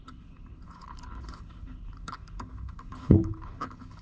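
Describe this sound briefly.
Hands fitting wiring onto boat hardware: scattered light clicks, taps and rustling as the light's wire is routed and fastened down the Power-Pole's hydraulic tubing.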